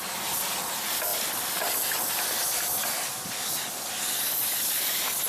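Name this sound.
spray gun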